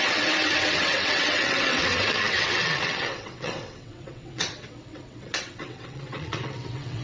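Electric countertop blender running steadily on a thick, sticky chocolate mixture, switched off about three seconds in and winding down. Three sharp clicks follow as the glass jar is handled on its base.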